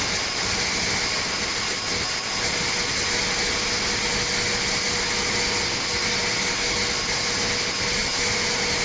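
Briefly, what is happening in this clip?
Detroit Diesel Series 60 inline-six diesel running flat out at full throttle and full load on an engine dynamometer, held steady at about 2,070 rpm and 600 hp. Loud, steady roar with a constant high whine over it.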